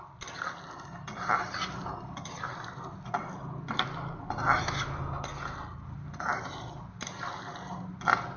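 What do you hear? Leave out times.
Steel spatula scraping and clinking against a kadhai as sliced onions are stirred in hot mustard oil, over a light sizzle of frying. The onions are being fried until brown.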